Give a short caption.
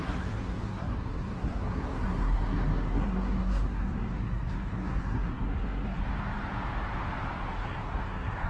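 Road traffic passing close by: cars swell past one after another.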